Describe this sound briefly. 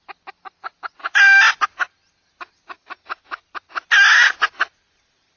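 Red junglefowl hen calling.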